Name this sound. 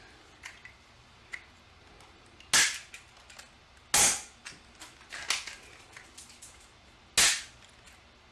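airsoft pistol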